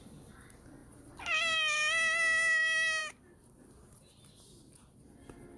This is a sound that despite being short is heard loud and constant. It was not triggered by anyone, it is the natural meow of a cat.